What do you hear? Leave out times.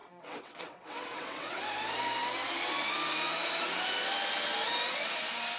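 A few light clicks and knocks.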